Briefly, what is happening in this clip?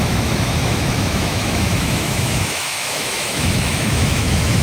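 Flood water rushing and churning through a river barrage's open spillway gates: a loud, steady roar of turbulent water, heavy in the lows.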